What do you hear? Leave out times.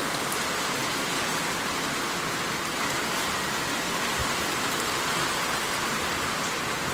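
Steady rain falling, an even hiss with faint scattered drop ticks.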